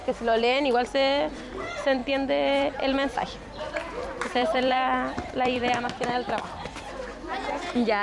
Plaza el Descanso, Valparaíso, Chile - the english teacher explains
the english teacher of the nearby school explains an environmental action of the kids, who are putting up poster and cardboards around the place, saying that people should take care about the planet in general and particularly this place
(Sony PCM D50)